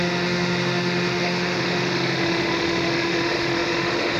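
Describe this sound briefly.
Sawmill band saw cutting lengthwise through a teak log: a loud, steady noise of the blade in the wood.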